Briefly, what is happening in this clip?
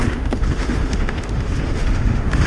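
Pivot Firebird mountain bike descending a dirt singletrack at speed: heavy wind buffeting on the camera microphone, over a constant clatter of tyres and bike on the rough trail.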